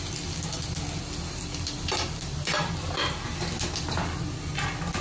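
Carom seeds (ajwain) and dried red chillies crackling in hot mustard oil in a kadhai: a steady patter of small pops, with a few louder snaps about two to three seconds in.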